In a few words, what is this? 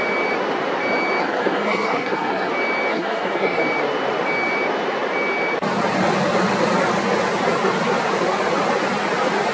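reversing alarm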